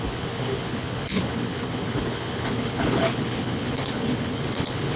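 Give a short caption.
Computer mouse clicks.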